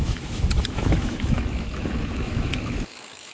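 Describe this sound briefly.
Mountain bike rolling fast down a dirt trail: tyre rumble with the bike rattling and a few sharp clicks.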